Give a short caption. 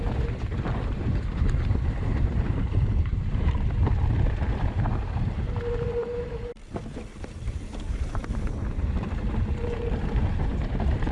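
Wind buffeting the microphone of a mountain bike's handlebar camera on a descent, mixed with the tyres rolling over a dirt trail.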